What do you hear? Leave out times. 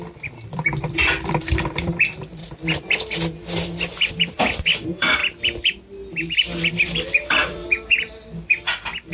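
Ducklings peeping repeatedly in short high peeps while feeding, with sharp clicks scattered through.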